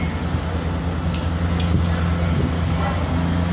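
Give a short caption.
Steady low drone of construction-site machinery.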